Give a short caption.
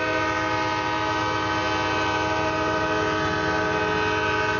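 Diesel freight locomotives, NS GE C40-9Ws, working hard as they pull off, with a steady low engine rumble.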